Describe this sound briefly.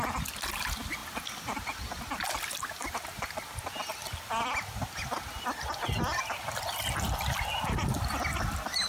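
Ducks quacking at intervals, with splashing and paddling from ducklings bathing in a rainwater puddle.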